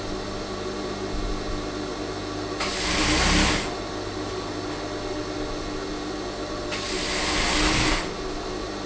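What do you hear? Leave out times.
Industrial single-needle lockstitch sewing machine sewing a seam in short runs.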